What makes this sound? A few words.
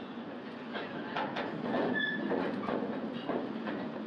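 steam train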